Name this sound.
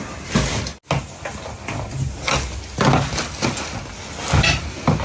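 knife chopping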